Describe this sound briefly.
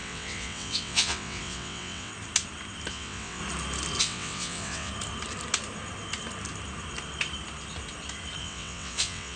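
Hands working lemon juice and marinade into a whole raw chicken: soft wet squishing with scattered light clicks and taps at irregular intervals.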